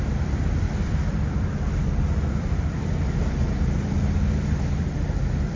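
Steady low engine drone of a vehicle under way, with a short bump just after the start.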